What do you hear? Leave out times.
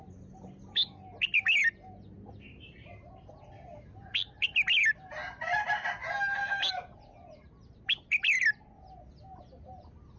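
Red-whiskered bulbul singing.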